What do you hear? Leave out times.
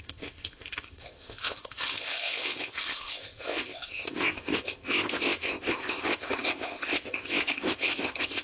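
Close-miked mukbang eating: a person chewing and crunching food.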